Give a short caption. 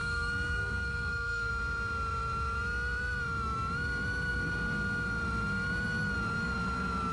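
FPV quadcopter's motors and propellers whining steadily, the pitch wavering slightly with throttle, over a low rumble.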